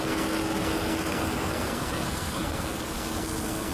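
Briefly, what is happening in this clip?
Water spraying from a hose-fed ground sprinkler nozzle and pattering onto wet cobblestones, a steady rain-like hiss.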